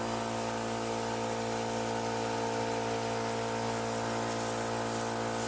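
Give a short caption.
High-pressure air compressor running steadily with an even motor hum, pumping air into a PCP airgun's reservoir to test it for leaks.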